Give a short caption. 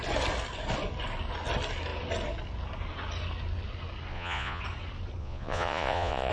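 Long-handled concrete groover scraping through wet concrete, pushed and pulled along a control joint in repeated rough strokes of uneven length.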